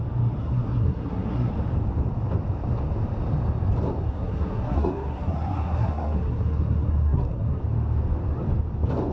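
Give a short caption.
Motor vehicle riding along a city road: the engine's low hum rises and falls in pitch as it speeds up and slows, over steady road and wind noise.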